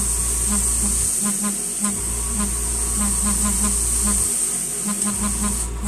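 Airbrush compressor and spray-booth fan running with a steady buzz, under a high hiss of air that cuts off about a second before the end. A deep low hum drops out and comes back a few times.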